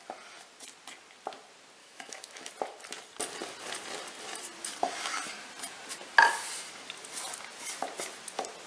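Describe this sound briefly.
Rolling pin pressed and rolled over a layer of hot caramel-coated peanuts on a wooden rolling board, making irregular clicks, crunches and knocks as the pin presses the nuts and bumps the board, with a handful of louder knocks spread through.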